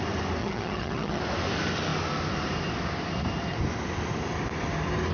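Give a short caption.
City bus engine running amid street traffic at a bus terminal, a steady low rumble.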